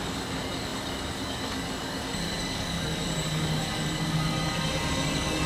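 Steady machine hum of a friction stir welding machine with its weld head in motion: a low drone under several steady high whining tones. The tones shift about two seconds in, and the hum grows slowly louder.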